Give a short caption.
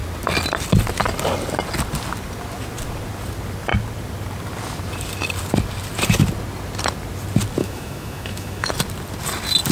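Flat rocks being set down and stacked by hand on grassy ground: irregular sharp stone-on-stone knocks and clacks, with softer scrapes between.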